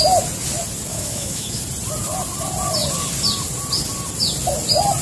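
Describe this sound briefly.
Spotted dove cooing over and over in short phrases of several low, rolling notes, with brief pauses between phrases. Thin, high, quick chirps from a small bird run over it.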